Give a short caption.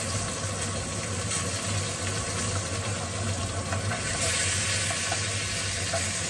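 Food sizzling as it fries in a pan, over a steady low hum.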